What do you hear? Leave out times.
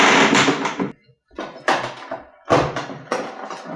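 Board-game pieces and a plastic box insert being handled.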